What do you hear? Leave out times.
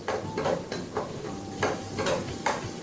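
Spoon stirring chopped garlic in a pot of hot oil and butter, clinking and scraping against the pot over and over, with a steady sizzle of frying underneath.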